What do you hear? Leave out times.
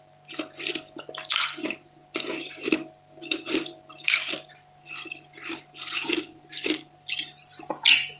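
Close-miked eating of a thin, translucent pink sweet: many short crackling bites and wet chewing and mouth sounds.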